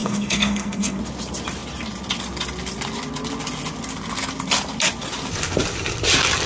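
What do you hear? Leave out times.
Plastic bags and paper packaging rustling and crinkling as they are handled and unpacked.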